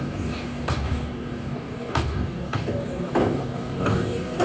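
Butcher's meat cleaver chopping mutton on the bone against a wooden tree-stump block: about seven sharp thwacks at an uneven pace.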